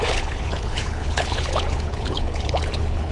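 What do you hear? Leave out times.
Kayak being paddled: paddle strokes washing in calm water and a few sharp knocks of the paddle against the hull, over a steady low hum.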